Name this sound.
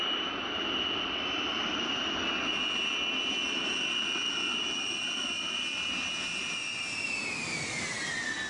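jet aircraft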